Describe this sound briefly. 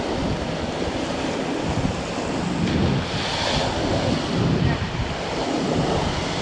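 Fast river water rushing around an inflatable raft, with wind buffeting the microphone.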